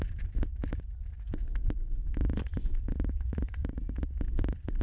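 Vehicle driving over a rough dirt track, heard from inside the cabin: a steady low rumble with frequent sharp knocks and rattles as it jolts over the bumps.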